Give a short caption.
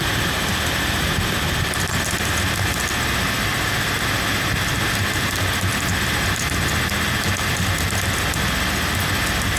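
Steady hiss of an electric fan.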